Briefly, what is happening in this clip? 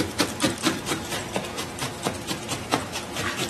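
A felting needle in a hand tool stabbing repeatedly through wool into a burlap-covered felting pad.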